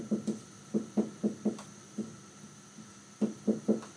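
Dry-erase marker tapping and stroking on a whiteboard while a formula is written: a string of short, light knocks in irregular clusters.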